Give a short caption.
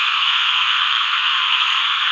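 A loud, unbroken chorus of countless frogs calling all at once, a steady wall of high-pitched sound: a breeding chorus after rain.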